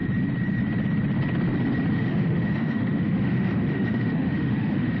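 Kamov coaxial-rotor helicopter flying low past, its rotors and turbine engines making a steady, loud noise with a high whine over it.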